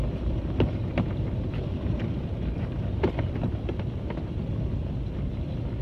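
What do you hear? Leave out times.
Rolling suitcase wheels rumbling over a concrete sidewalk, with irregular clicks and taps from the wheels and footsteps.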